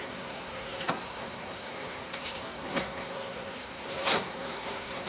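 Scattered light clicks and knocks of a spanner and metal bike parts as the 14 mm seat clamp bolt is loosened and the seat post is worked out of a mountain bike frame, with a faint steady hum underneath.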